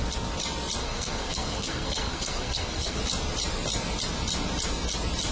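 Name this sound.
clock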